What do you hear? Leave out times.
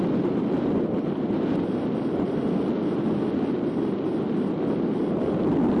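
Wind rushing over the microphone of a camera mounted on a hang glider in unpowered flight at about 40–50 km/h airspeed.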